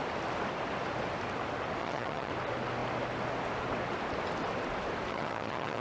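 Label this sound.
creek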